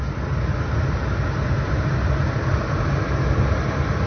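Garage door opener running as the door closes: a steady low rumble that grows slightly louder.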